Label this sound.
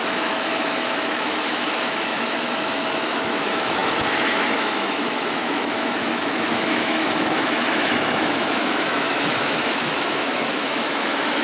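jet engine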